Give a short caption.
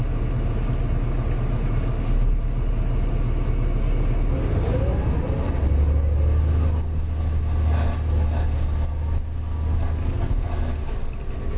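New Flyer D40-LF city bus's diesel engine heard from inside the passenger cabin, running at a steady low hum.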